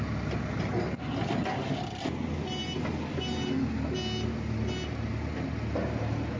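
Diesel engines of a JCB backhoe loader and a tractor running under load as the backhoe's bucket pushes the loaded trolley; the engine note steps up about two seconds in. Around the middle come four short high-pitched tones a bit over half a second apart.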